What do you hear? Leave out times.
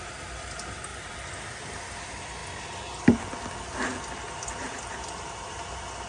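Steady rush of water from a garden hose running over the roof, heard muffled from inside the attic below, as the roof is tested for leaks.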